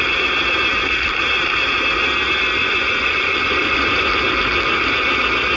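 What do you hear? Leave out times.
Steady wind and tyre noise from a road bike rolling downhill at speed, heard through a camera mounted on the bike, with a few faint ticks.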